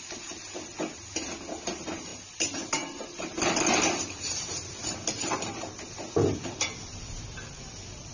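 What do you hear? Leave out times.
A spice-and-tomato masala sizzling as it is stir-fried in a metal kadai, with a metal spatula scraping and tapping against the pan.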